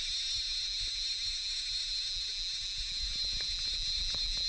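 Wind rumbling on the microphone over a steady high whine on open water, with scattered clicks from about three seconds in as a line-counter trolling reel is handled with a fish on.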